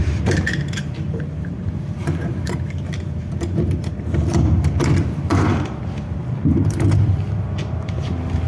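Keys jangling and clicking, with small knocks, as a hotel room door is unlocked and opened. Two louder knocks come about a second apart a little past the middle.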